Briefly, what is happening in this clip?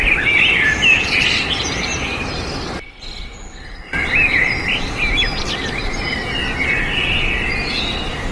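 Many small birds chirping and twittering, quick short calls over a steady background hiss.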